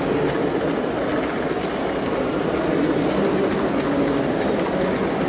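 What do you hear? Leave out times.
Radio-controlled 1:8 scale construction models working: a steady mechanical running noise from the RC excavator and Cat D250E articulated dump truck.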